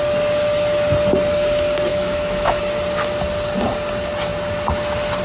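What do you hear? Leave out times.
A paperback book being handled and opened, its pages rustling and turning.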